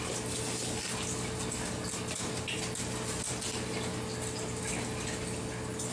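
A raccoon eating cat food from a plastic bowl: scattered faint clicks and crunches, over a steady low hum.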